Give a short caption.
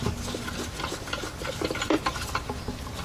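Light, irregular metallic clicks and clinks of a wrench and socket on engine bolts as they are worked loose.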